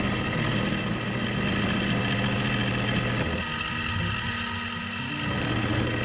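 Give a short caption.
Milling machine running.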